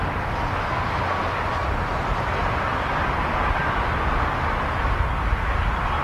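Steady noise of highway traffic passing, with a low fluttering rumble underneath.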